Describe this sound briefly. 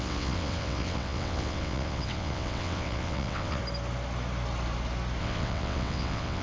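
Diesel engine of a Komatsu D21P crawler bulldozer running steadily under work, with a faint wavering whine above the engine note.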